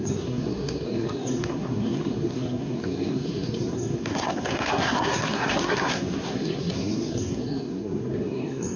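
Water splashing and sloshing for a second or two about halfway through as a small toy is dunked by hand into a tub of water, over a steady low rushing background.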